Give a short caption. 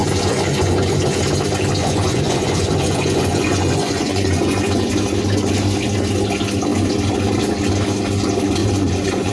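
Water running steadily into the tub of a Polytron Zeromatic single-tub top-loading washing machine during a fill, with a steady electrical hum.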